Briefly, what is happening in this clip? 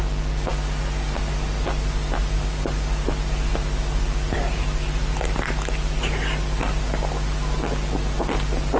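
Close-miked eating of a chocolate-coated ice cream bar.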